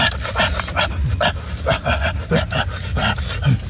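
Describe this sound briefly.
People eating grilled fish with their hands: a quick run of wet smacking and chewing clicks.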